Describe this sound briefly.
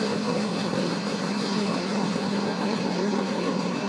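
Small 50 cc moped engines, a Toros M50 and a Jawa Mustang, running at a steady cruising pace side by side: an even engine drone with a constant rush of wind noise over it.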